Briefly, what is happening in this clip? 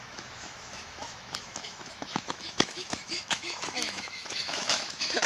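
Children's running footsteps slapping on asphalt, coming closer.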